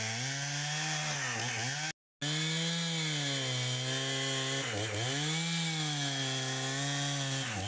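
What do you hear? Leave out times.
Husqvarna 61 two-stroke chainsaw running at high revs while ripping a log lengthwise along the grain.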